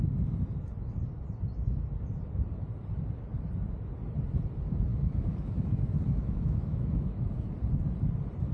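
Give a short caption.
Wind rushing over a camera microphone during a tandem paraglider flight: a steady low rumble that surges and eases in gusts.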